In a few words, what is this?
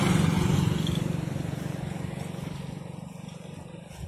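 motor vehicle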